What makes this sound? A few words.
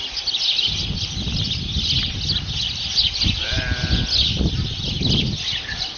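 farm animal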